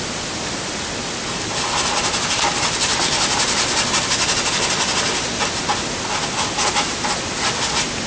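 Paintbrush scrubbing and dabbing paint onto the portrait in quick, faint, scratchy strokes. The strokes start about one and a half seconds in, come densely for a few seconds, then turn sparser and stop near the end.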